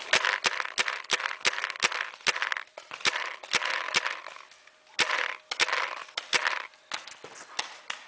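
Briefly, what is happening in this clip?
Paintball markers firing: irregular sharp pops, often in quick runs of several shots.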